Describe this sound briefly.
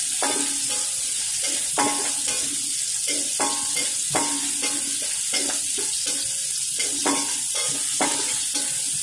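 Sliced chilies and garlic sizzling in hot oil in a metal wok, with a metal spatula scraping and clinking against the wok as they are stirred.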